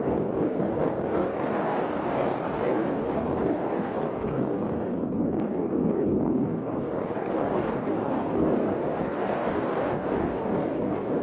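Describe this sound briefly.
Air rushing over the onboard camera of a 3 m Ka8b scale model glider in flight.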